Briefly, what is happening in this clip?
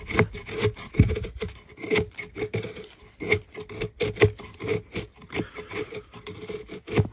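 Knife blade shaving curls down a split stick of kindling to make a feather stick.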